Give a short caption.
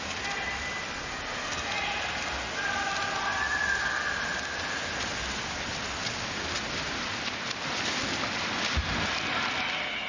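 Water splashing steadily from swimmers racing freestyle.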